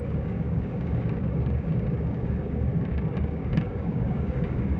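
Car engine and road noise heard from inside the moving car's cabin, a steady low hum.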